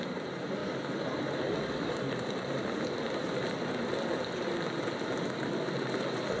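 Steady, indistinct background noise of an exhibition hall.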